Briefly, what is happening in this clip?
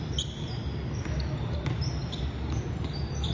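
Basketball game sounds: sneakers squeaking on the court floor in many short, high chirps, with the ball bouncing and a steady hum of voices in the hall.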